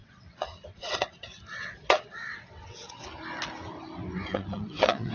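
Terracotta barrel roof tiles knocking and scraping against one another as they are lifted and set into place, with several sharp clinks, the loudest about two seconds in and near the end.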